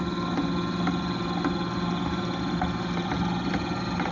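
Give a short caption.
Haussler stand mixer running steadily while mixing dough in a stainless steel bowl: a constant motor hum with a steady higher whine over it and scattered faint ticks.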